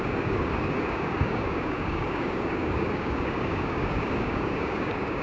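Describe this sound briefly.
Fast river rapids rushing over rocks, a steady, unbroken sound of white water.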